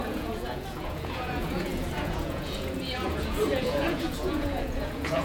Soundscapes > Urban
250609 11h02 Albi Rue du Castelviel to Cathedral - Walkthough OKM1
Subject : Walking from the Castelviel street towards the Cathedral. Date YMD : 2025 06 09 (Monday) 11h02 Location : Pratgraussal Albi 81000 Tarn Occitanie France. Outdoors Hardware : Tascam FR-AV2, Soundman OKM1 Binaural in ear microphones. Weather : Clear sky 24°c ish, little to no wind. Processing : Trimmed in Audacity. Probably a 40hz 12db per octave HPF applied. (Check metadata) Notes : That day, there was a triathlon going on.
2025, 81000, Albi, bicycle, Binaural, City, FPV, France, FR-AV2, In-ear-microphones, ITD, june, monday, motorbike, Occitanie, OKM, OKM-1, OKM1, Outdoor, people, Soundman, Tarn, Tascam, walk, walking, walkthough, walk-through